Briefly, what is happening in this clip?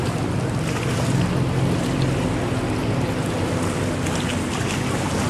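Unmanned speedboat's engine running steadily at speed as the boat circles on its own, a continuous drone heard over water, with wind on the microphone.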